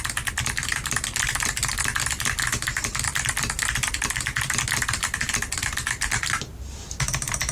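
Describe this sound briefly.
Fast continuous typing on a mechanical keyboard with Kailh BOX Jade clicky switches, a dense stream of crisp clicks. The board is tape-modded and foam-filled.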